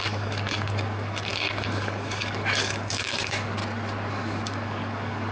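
Planner stickers and their paper sheet being handled: scattered soft clicks and crinkles, with a short crackling run of clicks about three seconds in, over a faint low hum.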